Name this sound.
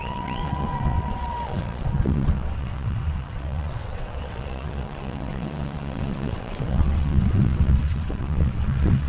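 wind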